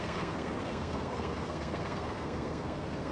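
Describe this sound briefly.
Navy Seahawk helicopter flying past: loud, steady rotor and turbine noise with a heavy low rumble.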